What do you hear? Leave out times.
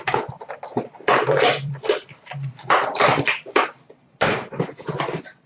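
Crinkling and rustling of a trading-card pack's wrapper and its small cardboard box being handled and torn open, in irregular crackly bursts with short pauses between.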